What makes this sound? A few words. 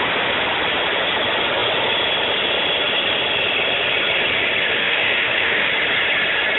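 jet engine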